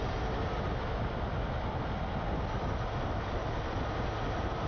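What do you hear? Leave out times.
Steady road noise heard from under a moving truck: tyres rolling on pavement and rushing air, with a deep drone and a faint steady whine.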